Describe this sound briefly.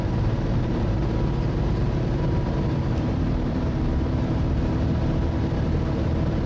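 Volvo B7TL double-decker bus's engine cooling fan running with a steady, hoover-like whine of several held pitches over engine and road rumble, heard from inside the bus.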